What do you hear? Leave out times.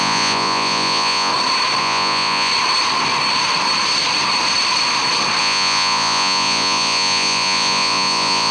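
Dassault Mirage 2000's single SNECMA M53 jet engine running at taxi power: a steady high-pitched whine over a loud rushing noise.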